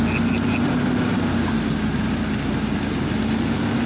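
Range Rover Sport engine running steadily as the vehicle drives slowly out of a deep mud hole.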